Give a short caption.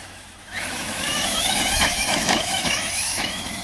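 FTX Carnage electric RC truggy's motor and gears whining, rising and falling in pitch as the throttle is worked on and off.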